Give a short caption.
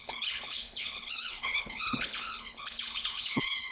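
A squeaky dog toy squeaked over and over as a Rhodesian Ridgeback chews it.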